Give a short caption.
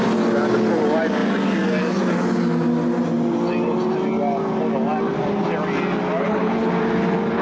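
Several junior sedan race cars' engines running hard on a dirt speedway oval. Their pitches rise and fall as the cars accelerate down the straights and back off into the corners.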